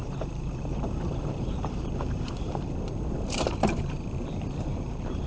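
Small outboard motor on an aluminium fishing boat running steadily at low speed, with water and wind noise. A brief clatter comes about three and a half seconds in.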